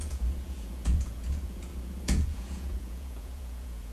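Computer keyboard being typed on: a few irregular keystrokes, one a little past the middle louder than the rest, over a low steady hum.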